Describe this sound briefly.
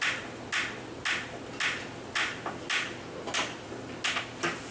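Screwdriver turning a screw into a caster wheel's mounting plate.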